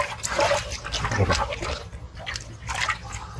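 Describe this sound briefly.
Muddy water splashing and sloshing in a metal pot as a live carp is dropped in and thrashes while hands grip it, in irregular wet slaps and splashes.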